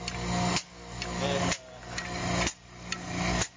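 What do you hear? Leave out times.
Motor-driven cam rig cycling a clutch master cylinder in an endurance test: a steady motor hum.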